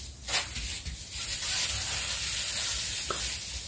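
A light knock, then a steady soft hiss for about three seconds.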